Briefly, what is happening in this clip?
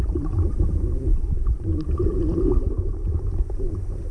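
Muffled underwater noise picked up by a camera held below the water's surface: a steady low rumble of moving water.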